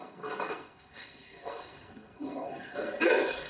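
A few short dog-like yips and whimpers voiced by a person imitating a dog, quieter than the sounds around them, with the loudest a brief call near the end.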